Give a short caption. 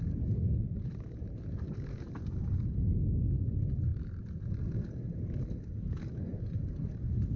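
Mountain bike ridden fast down a rough dirt trail, heard from a rider-mounted action camera: a constant low rumble of wind and tyres, with frequent clatters and knocks from the bike jolting over bumps.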